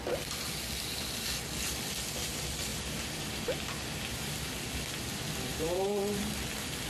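Pork belly and eel sizzling on a hot griddle: a steady, rain-like hiss of frying fat that jumps up about half a second in as raw pork belly is laid on. A short hummed voice sound comes near the end.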